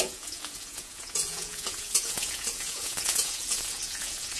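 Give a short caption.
Food frying in hot oil in a metal kadai: a light sizzle with spoon clicks and taps against the pan.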